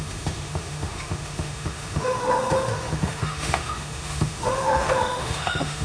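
Wooden spatula stirring and lightly scraping shredded chicken in a nonstick frying pan, with faint clicks over a steady low hum. About one and a half seconds in, three drawn-out whining calls of about a second each begin and are the loudest thing heard.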